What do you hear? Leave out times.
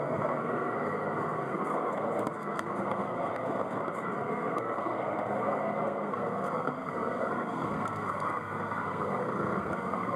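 O gauge model train running on garden-railway track, pushed by an Ixion Hudswell Clarke locomotive.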